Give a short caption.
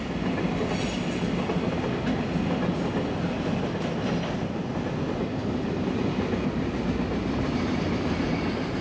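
Container freight trains passing on slab track, the wheels clattering over the rail joints in a quick rhythm.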